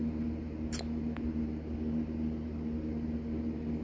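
Two light plastic clicks about a second in, the first louder, as the plastic base of an LED Christmas light bulb is handled between the fingers, over a steady low background hum.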